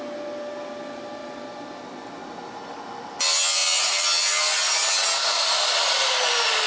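Abrasive chop saw cutting through a steel pipe: a loud, harsh grinding hiss that starts suddenly a little under three and a half seconds in. Its pitch falls over the last two seconds before it cuts off abruptly. Before it there is only a faint steady hum.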